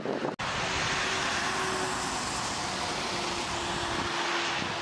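Road traffic on a wet carriageway: a steady hiss of tyres on wet asphalt with a faint low hum. For the first half second there is gusty wind on the microphone, then it cuts sharply to the road noise.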